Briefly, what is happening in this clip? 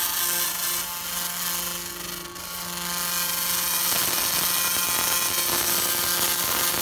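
EL.EN Laser Blaster cleaning black crust off carved stone: a dense crackling as the laser pulses strike and ablate the crust, over a steady low hum from the machine.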